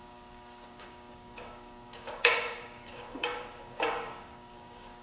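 Small hardware being handled on a wooden tabletop: a few light clicks, then three sharper knocks about a second apart in the second half, the first of them the loudest.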